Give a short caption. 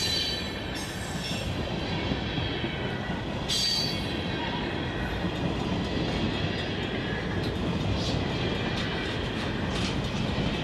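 Freight train cars rolling past close by: a steady rumble and clatter of steel wheels on the rails. Brief high-pitched wheel squeals come a few times.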